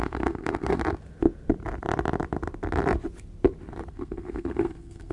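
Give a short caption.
Fingernails scratching on the textured cover of a black hardcover notebook, in repeated scratching strokes with a few sharp taps in between.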